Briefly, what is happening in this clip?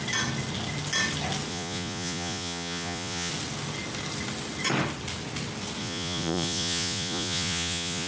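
Salmon steak sizzling in oil in a cast iron skillet, a steady hiss.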